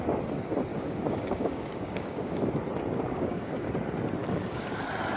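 Wind buffeting the microphone of a camera carried on a moving bicycle: an uneven, gusty rumble that grows louder near the end.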